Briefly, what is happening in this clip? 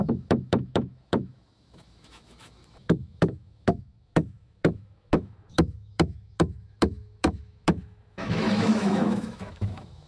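Claw hammer driving nails into a 2x4 bottom plate on a plywood floor: a few single knocks.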